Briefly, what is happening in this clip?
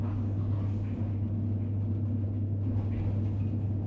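Cabin sound of an ED9E electric multiple unit train running: a steady low hum under even running noise, with a few faint ticks.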